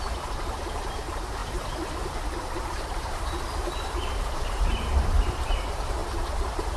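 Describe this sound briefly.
Shallow woodland creek running steadily over sandy riffles, with faint bird chirps scattered throughout.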